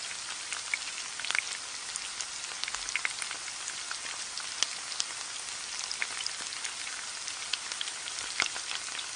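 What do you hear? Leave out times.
Oil sizzling and crackling steadily around marinated beef tikka skewers shallow-frying in a frying pan on medium heat, with many small spits and pops.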